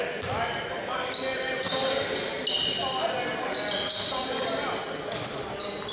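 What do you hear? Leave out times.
Basketball game sounds in a gym: a basketball bouncing and thumping on the hardwood court, with players' and spectators' voices calling out, all echoing in the large hall. A few short, high squeals cut through.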